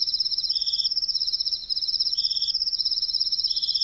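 Crickets chirping in a steady, rapidly pulsing high trill. A second, lower trill comes in short bursts of about half a second, three times.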